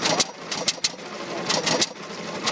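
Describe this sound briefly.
A veteran motorcycle's engine idling with an even, fast beat.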